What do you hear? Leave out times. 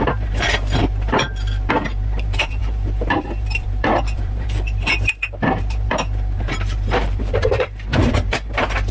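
Clean cutlery and dishes being put away from a dishwasher: knocks and clinks of metal pieces dropped into a kitchen drawer.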